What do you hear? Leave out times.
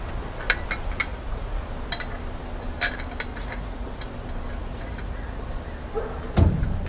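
Heavy thuds from a large log and its rigging being worked on a sawmill bed.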